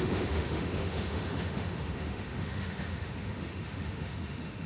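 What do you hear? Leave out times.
Freight train cars rolling past, steel wheels clacking on the rails with scattered sharp clicks.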